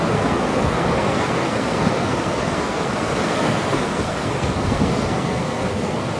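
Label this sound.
ocean surf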